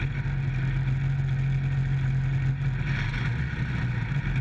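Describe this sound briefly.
Dirt-track microstock race car engine heard from inside the cockpit, running hard and steadily at racing speed with only slight rises and dips in pitch.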